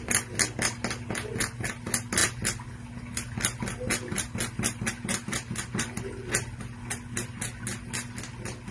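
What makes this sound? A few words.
fabric scratching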